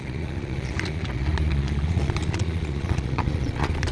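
Crinkling and sharp clicks of a clear plastic toy bag being handled and opened, over a steady low rumble that grows louder about half a second in.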